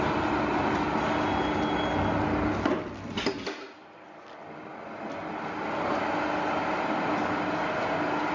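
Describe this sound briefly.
Sugar paste slicing machine running, a continuous mechanical hum and whir.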